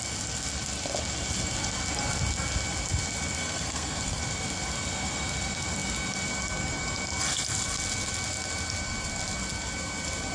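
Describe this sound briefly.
Urad dal vadas deep-frying in hot oil in a kadai: a steady sizzle.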